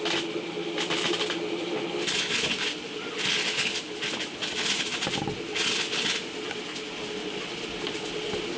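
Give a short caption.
Kitchen prep sounds: a knife tapping and cutting on a wooden chopping board, with clicks and clattering throughout.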